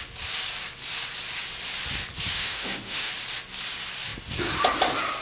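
Vegetables sizzling in a hot wok as it is tossed and shaken over the gas flame, the food swishing across the pan in repeated strokes.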